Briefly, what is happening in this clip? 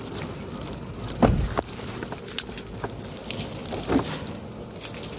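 Plastic shopping bags rustling and crinkling with scattered knocks and two heavy thuds as things are handled at an open car.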